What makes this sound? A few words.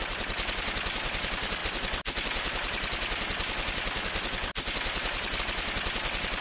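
machine gun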